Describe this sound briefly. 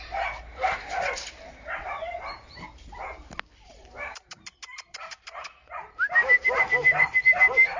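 Dogs whining and yipping in many short, high-pitched calls.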